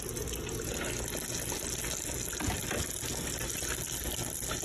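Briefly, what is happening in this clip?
Breaded fish fillets deep-frying in an electric deep fryer: hot oil sizzling and bubbling with fine crackling, broken by a few sharp knocks.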